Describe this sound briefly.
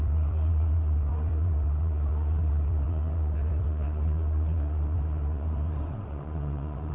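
A loud, steady deep rumbling drone with a few fainter steady tones above it.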